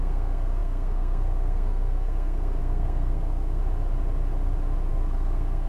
Soundscapes > Other
Car Volvo XC40 Int Start Run Stop Zoom H1n
Car, Int, Start, Run, Volvo, Stop, XC40